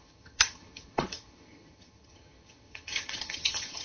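Washi tape pulled and torn from the roll, two short sharp sounds about half a second apart. Near the end comes a soft plastic bag crinkling as the tape is pressed over a hole in the bag.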